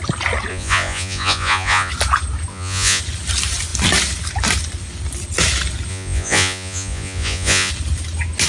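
Shallow muddy stream water sloshing and splashing as a person wades in it and works a woven bamboo fish trap. Sharp splashes come about once a second from around two and a half seconds in.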